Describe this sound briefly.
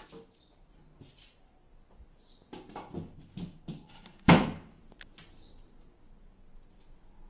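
Corded electric drill driving screws into the panels of a flat-pack kitchen cabinet in several short runs, its motor speeding up and slowing under the trigger.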